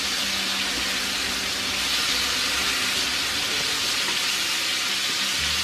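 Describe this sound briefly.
Battered chicken pieces frying in hot oil in a skillet: a steady, loud sizzle while they are turned with metal tongs.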